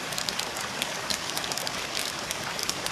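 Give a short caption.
Rain ambience: a steady patter of dense crackling drops.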